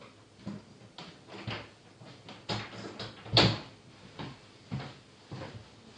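A run of separate knocks and clunks, about ten over several seconds, the loudest a little past halfway.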